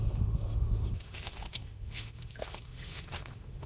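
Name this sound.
mud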